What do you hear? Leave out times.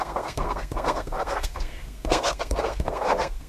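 Boox Pen2Pro stylus nib scratching across the Boox Nova Air's e-ink screen in short irregular strokes of handwriting, with sharp ticks as the nib touches down and lifts. It is picked up close by a microphone resting on the tablet. The nib is brand new and not yet written in.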